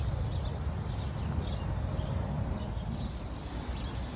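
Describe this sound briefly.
Small birds chirping in short, scattered calls over a steady low rumble of outdoor noise.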